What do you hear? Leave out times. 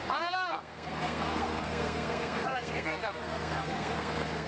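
A passenger boat's engines run steadily at speed, with a strong wind rush over the open deck and the microphone. Passengers' voices sound over it.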